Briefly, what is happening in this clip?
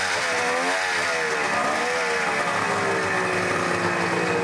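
Snowmobile engine running at a steady idle.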